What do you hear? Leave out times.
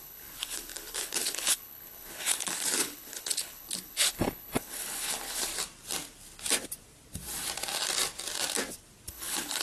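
Knife blade slicing through packed kinetic sand, a crunchy scrape with each cut.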